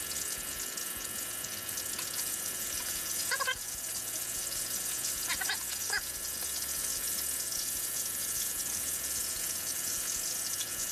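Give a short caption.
Cornstarch-coated sea robin pieces frying in hot oil in a small skillet, a steady sizzle.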